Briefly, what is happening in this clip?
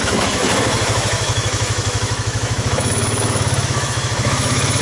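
ATV engine running steadily at low revs, close to the microphone, with no big revs or pauses.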